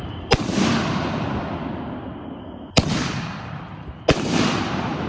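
Tannerite 60g reloadable artillery shells: a shell bursts about half a second in, then a second shell is launched from its mortar tube with a sharp thump about three seconds in and bursts about 1.3 seconds later. Each report is followed by a long rolling echo.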